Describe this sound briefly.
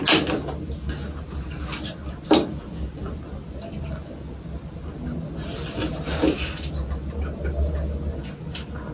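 Small desk sounds over a low steady room hum.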